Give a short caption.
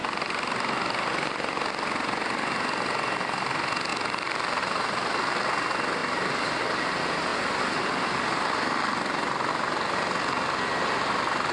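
Steady drone of a light aircraft's engine and propeller, with a faint whine that drifts slightly in pitch.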